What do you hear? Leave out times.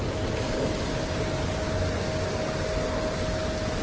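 Paddle-wheel aerators churning pond water: a steady rushing splash.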